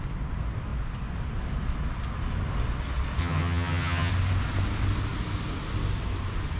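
Car tyres hissing on a wet road as a vehicle passes, the hiss swelling about three and a half seconds in and easing off. Under it runs a steady low rumble.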